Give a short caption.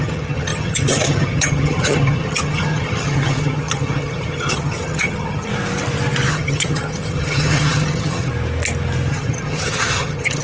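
Close-up eating sounds: chewing and wet mouth clicks from a man eating rice and fish curry by hand, with scattered sharp clicks throughout and fingers squishing through curry in a steel bowl.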